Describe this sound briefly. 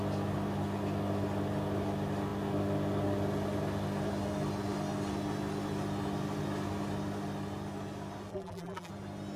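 Panasonic front-loading washing machine's drum motor turning the drum fast with a near-full load, a steady hum under a high warbling whine.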